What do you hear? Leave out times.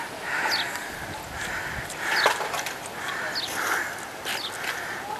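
Birds calling over and over.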